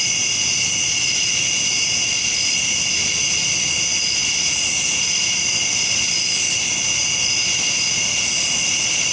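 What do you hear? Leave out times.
A night chorus of crickets and katydids (cha-chas): a steady, continuous trilling in several high pitches.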